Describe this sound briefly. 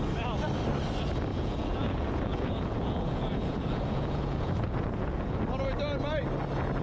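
Jet boat running at speed on the river.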